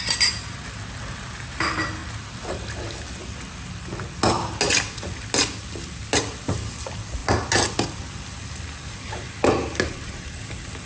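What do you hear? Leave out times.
A metal ladle scraping and clinking against a metal wok as sliced meat is stir-fried over a steady low sizzle.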